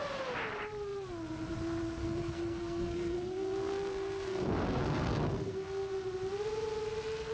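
A radio-controlled car's motor whining steadily. The pitch drops about a second in and rises again late on, and a brief rushing noise swells and fades about five seconds in.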